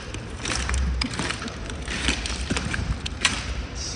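Footsteps crunching and clattering over loose, wet track ballast stones in makeshift plastic-bag boots, a run of sharp irregular clicks, with a low bump about a second in.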